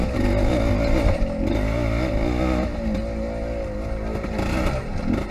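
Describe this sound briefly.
Yamaha IT 200 two-stroke single-cylinder dirt bike engine under way off-road, its pitch rising and falling as the throttle is opened and closed.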